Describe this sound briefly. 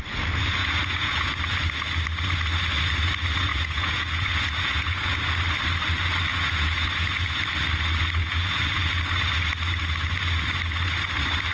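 A vehicle's engine running steadily, a constant low hum with a hiss above it that never breaks.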